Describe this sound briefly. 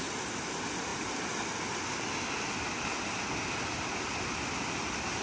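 Creek in flash flood: fast, muddy floodwater rushing and churning in standing waves, a steady loud rush of water noise.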